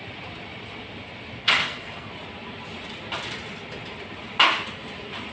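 Plastic dish-wash liquid bottles knocking against a wire supermarket shelf as they are handled. Two sharp clacks come about three seconds apart, with a fainter one between, over a steady background hiss.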